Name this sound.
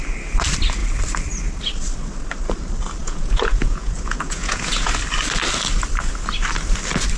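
clicks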